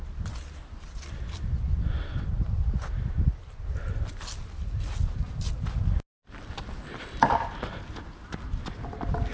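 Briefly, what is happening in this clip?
A runner's footsteps while jogging, with short steps heard over a low rumble on the microphone.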